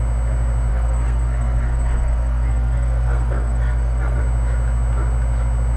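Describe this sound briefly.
Steady low electrical hum with a thin high whine, the noise floor of a webcam's built-in microphone, with faint scattered soft sounds over it.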